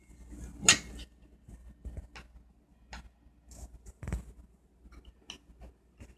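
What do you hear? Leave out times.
Scattered clicks and knocks of a speaker driver being handled and taken apart by gloved hands on a wooden tabletop.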